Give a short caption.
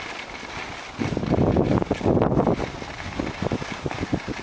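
Wind buffeting the camera microphone and skis scraping over packed snow during a downhill ski run.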